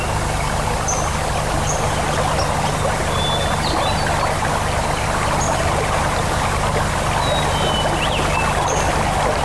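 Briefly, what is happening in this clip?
Running water with short, high bird chirps scattered over it, as a film's outdoor ambience, with a steady low hum beneath.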